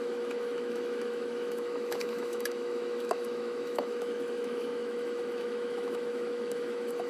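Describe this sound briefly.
Light clicks and taps of small plastic HO-scale locomotive truck parts being handled and set down on the workbench, a handful spread through.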